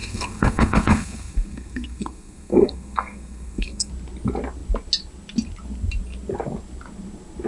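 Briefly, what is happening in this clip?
Newspaper pages rustling and crinkling in several waves, with scattered small handling clicks.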